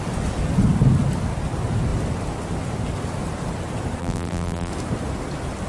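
Steady heavy rain falling, with a low rumble of thunder swelling briefly about half a second in.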